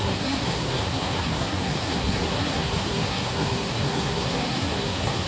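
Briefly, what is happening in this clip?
River water gushing out through the arched openings of a concrete structure into churning white water, a steady, unbroken rush.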